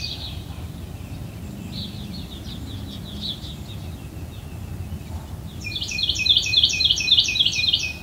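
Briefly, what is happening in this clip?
Northern cardinal singing.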